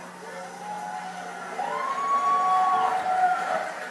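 Audience voices calling out long, drawn-out cheers and whoops: a few overlapping rising-and-held calls that swell about two seconds in and die away near the end.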